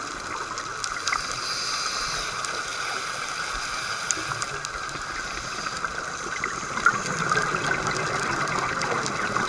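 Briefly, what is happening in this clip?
Underwater sound of a scuba dive on a coral reef, heard through a GoPro's waterproof housing: a steady watery hiss with faint scattered crackles.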